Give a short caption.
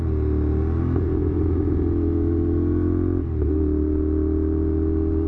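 CFMoto 450SR's 270-degree parallel-twin engine running under steady throttle while riding, heard from the rider's position.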